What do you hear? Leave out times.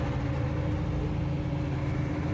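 Unimog truck's engine running steadily under way, a constant drone with road and drivetrain noise heard from inside the cab.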